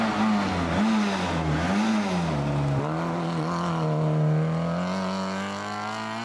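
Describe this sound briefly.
Peugeot 106 rally car's four-cylinder engine revving hard at high rpm as it passes, the pitch dipping and rising again as the driver lifts and changes gear for the corners.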